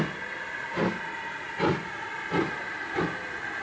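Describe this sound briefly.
LMS Ivatt 2MT tank locomotive 41312, a two-cylinder 2-6-2T, pulling away from a stand.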